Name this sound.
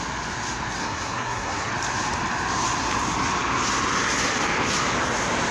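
road traffic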